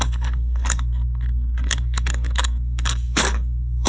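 Small plastic toy-brick pieces handled with the fingers on a plastic baseplate: irregular light clicks and taps, a little louder near the end, over a steady low hum.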